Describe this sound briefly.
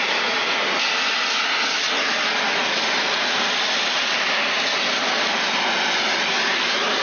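Oxy-fuel cutting torch burning with a steady hiss, cutting away part of a steel plate.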